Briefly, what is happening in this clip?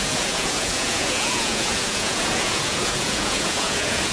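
Steady rush of falling water from a waterfall, an even noise with no breaks, with faint voices of people under it.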